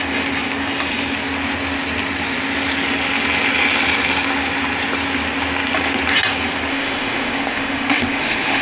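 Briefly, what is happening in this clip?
Pancit canton stir-frying in a pan.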